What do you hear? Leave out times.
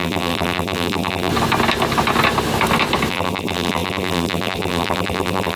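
Engine running steadily, with many quick, irregular knocks over its rumble.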